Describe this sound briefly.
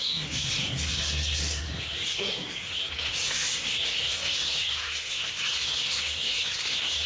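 A flock of budgerigars chattering and chirping without a break while they feed.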